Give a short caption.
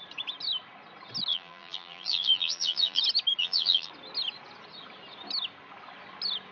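Yellow white-eye (kecial kuning, a Zosterops) calling.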